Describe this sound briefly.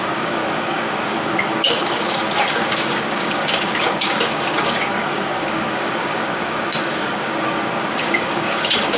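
Yeast starter slurry poured from a glass jug into a plastic fermenting bucket of beer, pitching the yeast: liquid splashing and dripping in irregular bursts, with a couple of sharp clicks.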